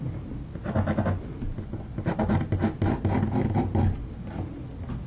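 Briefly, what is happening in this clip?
Pencil scratching across a canvas board in bursts of short strokes, with brief pauses between them.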